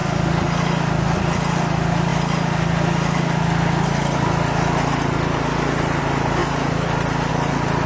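Lawn tractor engine running steadily as the tractor drives through thick mud.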